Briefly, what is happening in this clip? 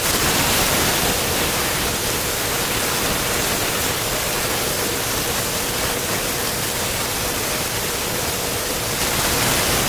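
Beef steaks sizzling in a hot grill pan with butter and garlic: a steady frying hiss, swelling louder briefly a few times, with a faint steady hum underneath.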